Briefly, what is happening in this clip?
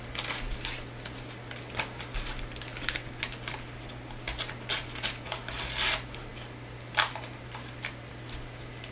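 Topps sticker packets being torn open and their wrappers and stickers handled: faint, irregular crinkles and rustles, with a steady low hum beneath.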